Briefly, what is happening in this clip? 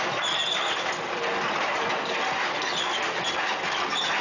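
CAT 320C hydraulic excavator working: its diesel engine runs under a busy clatter of short metallic knocks and clicks as the boom and bucket move.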